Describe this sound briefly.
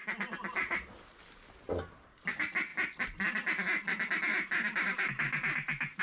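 Mallard duck calls blown by hunters: fast runs of quacks and feed chatter.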